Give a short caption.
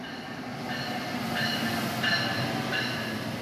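NJ Transit ALP-46A electric locomotive and bi-level commuter coaches rolling into a station.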